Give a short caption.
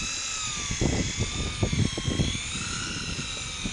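Electric sea-fishing reel whining as it winds a hooked fish up from depth, its pitch wavering up and down with the changing load. Wind buffets the microphone underneath.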